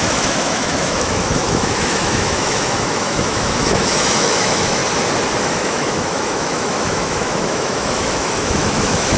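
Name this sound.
surf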